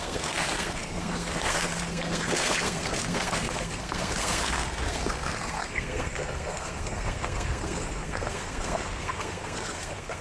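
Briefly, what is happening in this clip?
A pair of bullocks and a plough wading through a flooded paddy field: hooves and plough sloshing and splashing in the muddy water.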